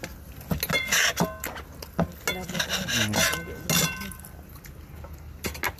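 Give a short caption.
Eating utensils clinking against dishes during a meal.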